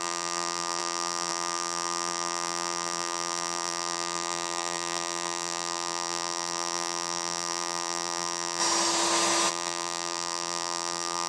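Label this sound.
router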